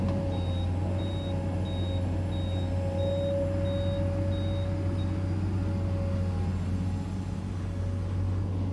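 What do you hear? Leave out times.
Komatsu hydraulic excavator's diesel engine running steadily under load while it digs, with a deep hum and a wavering whine.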